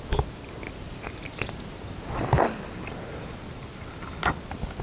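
A few sparse, short clicks and knocks over a quiet background, the loudest about two and a half seconds in.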